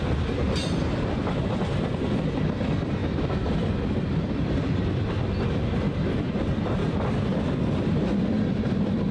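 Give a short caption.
Freight train of covered hopper cars rolling past close by: a steady, loud rumble of wheels on the rails.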